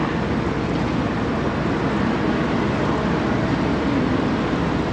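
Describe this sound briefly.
Steady rumble of road traffic on a concrete highway bridge overhead.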